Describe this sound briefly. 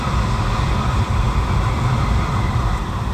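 Shinkansen bullet trains running at about 200 km/h on an elevated viaduct, two trains passing each other.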